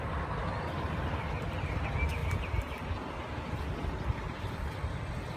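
Outdoor background noise: a steady low rumble with a hiss over it, and a few faint high chirps about two seconds in.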